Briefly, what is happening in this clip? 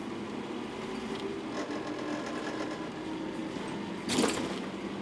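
Scania N230UD double-decker bus heard from inside the lower deck on the move: its five-cylinder diesel engine running steadily under a faint whine that rises and falls.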